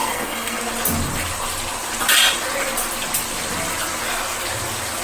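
Paneer curry simmering in a pan with a steady faint sizzle, while a steel spoon stirs and scrapes. About two and a half seconds in there is a sharp metal clink as the spoon is set down on a steel plate.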